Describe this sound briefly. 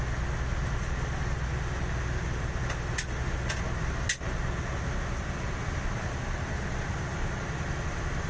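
Steady road and engine noise inside a moving vehicle.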